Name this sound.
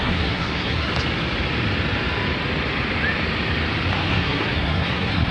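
traffic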